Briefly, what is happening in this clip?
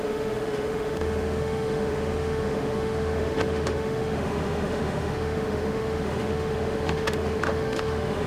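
Bobcat skid-steer engine running steadily, with a constant hydraulic whine over its low hum, and occasional metal clinks from tools and chain.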